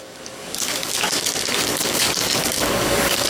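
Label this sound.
plastic glove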